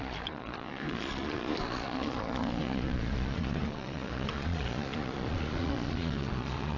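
Steady outdoor road-traffic noise with a low rumble, with faint voices and a few small clicks in the background.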